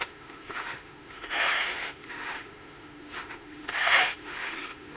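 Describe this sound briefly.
Turning tool cutting a large red oak bowl spinning on a wood lathe.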